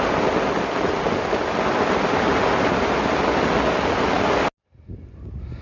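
Heavy rain falling on the lake's surface, a steady hiss that cuts off abruptly near the end.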